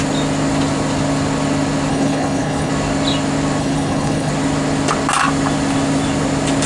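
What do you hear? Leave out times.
Steady low hum, with a few short sharp clicks of tools being handled at a circuit board during desoldering.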